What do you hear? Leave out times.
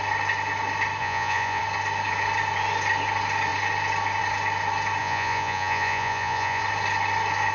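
Metal lathe running, spinning a steel spindle in its chuck while a bearing bump tool rolls over the knurled bearing journal to press it down.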